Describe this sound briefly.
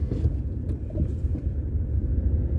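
A car's engine and road noise heard from inside the cabin while driving slowly, a steady low rumble.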